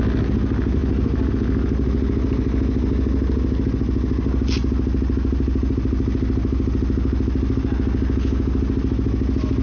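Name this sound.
motorcycle engine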